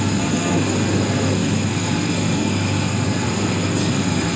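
Chiller plant room machinery running steadily: an even drone with a few faint steady tones above it.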